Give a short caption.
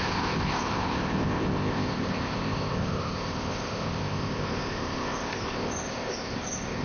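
A coach bus's diesel engine running as the bus pulls away and drives off, its low rumble slowly fading. A few faint short high chirps sound over it.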